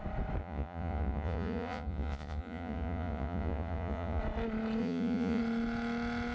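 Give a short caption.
Mercedes-AMG GLC43's twin-turbo V6 heard at the tailpipes of its Fi valvetronic cat-back exhaust with catless downpipes while driving. The engine note climbs steadily under acceleration and drops at each upshift.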